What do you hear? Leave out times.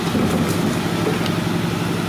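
Steady low mechanical hum like an idling engine.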